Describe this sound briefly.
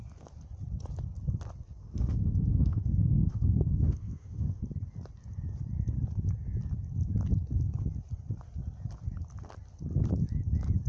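Wind buffeting the microphone of a handheld phone, rising and falling in gusts, with scattered clicks of footsteps and handling as the holder walks.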